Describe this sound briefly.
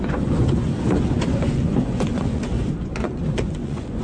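A vehicle driving slowly over a rough forest dirt track: a steady low rumble of engine and tyres, with irregular knocks and rattles as it jolts over the uneven ground.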